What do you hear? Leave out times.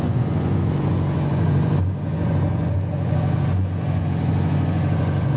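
Open-frame generator set's engine running steadily at constant speed, a low, even drone.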